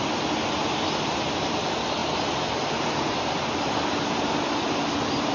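Steady, even rushing noise with a faint low hum running under it, unchanging throughout; no bird calls or other distinct sounds stand out.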